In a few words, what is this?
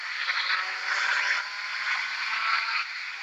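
motorcycle wind noise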